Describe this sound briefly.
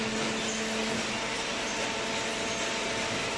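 Automatic waste-paper baler's hydraulic power unit, with its electric motor and pump running with a steady hum and whine.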